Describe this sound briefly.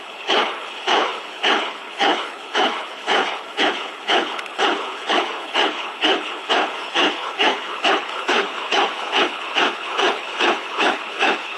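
Exhaust beats of steam locomotive 32424, an Atlantic, pulling away with its train.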